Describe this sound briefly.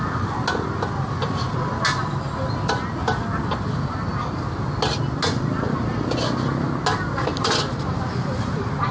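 Night-market street noise: a steady low rumble of passing traffic and motorbikes with background voices, broken by irregular sharp clinks and knocks of a food vendor's utensils against a metal mixing bowl.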